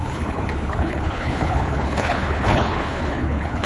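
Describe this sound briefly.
Ice hockey play: skates scraping the ice in short bursts.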